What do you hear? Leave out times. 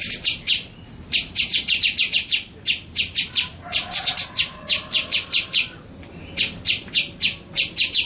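Birdsong.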